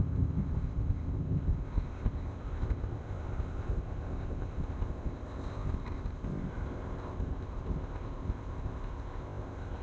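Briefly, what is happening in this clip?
Motorcycle riding at steady speed: a constant rush of wind on the microphone, mostly low rumble, with the bike's engine and road noise underneath.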